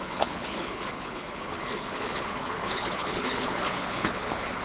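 Steady rushing outdoor background noise, with a sharp click about half a second in and a few faint ticks later.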